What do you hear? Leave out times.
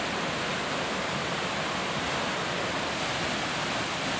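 Otoji-ga-taki, a wide, low river waterfall, pouring over a rock ledge into churning water.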